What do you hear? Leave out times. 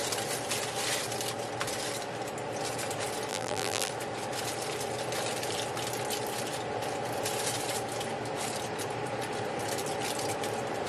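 Aluminium foil crinkling and crackling continuously as it is pressed and crimped over a plastic bowl, over a steady mechanical hum.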